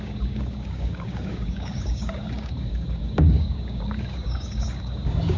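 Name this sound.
motor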